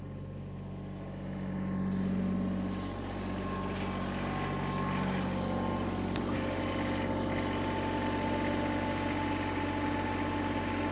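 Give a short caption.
A vehicle engine running at idle, its pitch rising and falling several times.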